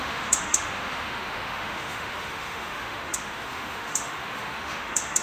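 Short, high chirps of small birds, six in all, two close together about half a second in and two more near the end, over a steady outdoor background noise.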